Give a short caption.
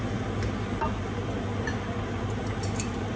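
Wooden spatula stirring ground meat and vegetables in a wok.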